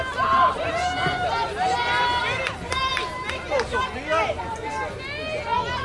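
Several voices calling out and shouting across the field at once, with a few sharp clicks around the middle.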